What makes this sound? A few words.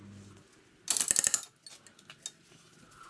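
power tool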